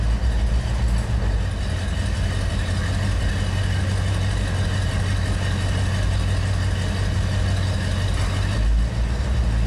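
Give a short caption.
Buick Electra V8 running through its Flowtech exhaust.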